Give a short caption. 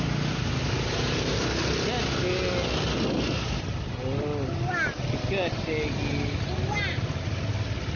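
Steady low engine rumble of buses and street traffic, with people's voices in the background.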